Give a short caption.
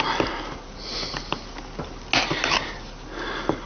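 Irregular small clicks and taps of plastic Flow Hive frame parts being pushed and levered together with a thin metal rod, metal knocking on plastic.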